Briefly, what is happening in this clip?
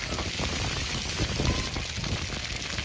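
Splash pad ground jets spraying arcs of water that fall onto wet concrete, a steady rain-like hiss.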